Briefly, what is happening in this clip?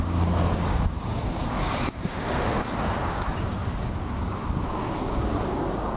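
Road traffic: cars and taxis driving past on a city street, a continuous rumble of engines and tyre noise.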